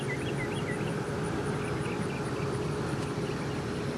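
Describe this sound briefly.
Insects singing in the summer grass.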